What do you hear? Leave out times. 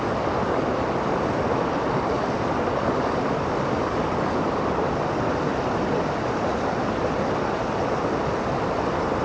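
Mountain torrent running over rocks and a small cascade: a steady, even rush of water.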